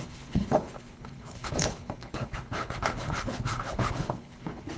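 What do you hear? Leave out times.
Hands rubbing and pressing an adhesive-backed plastic trim garnish down onto a car's plastic lower door cladding: irregular scuffing and rubbing with a few sharper handling knocks.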